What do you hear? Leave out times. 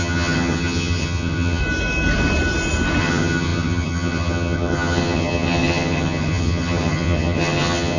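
Freight train of autorack cars rolling steadily past at a grade crossing: a continuous rumble and rattle of steel wheels on the rails.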